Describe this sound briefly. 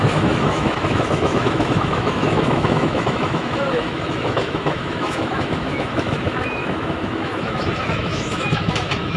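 Train noise.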